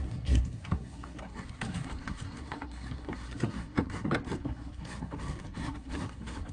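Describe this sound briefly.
Plastic clicks, knocks and scrapes of yellow twist-lock shore-power plugs being pushed into and turned in the boat's shore power inlets.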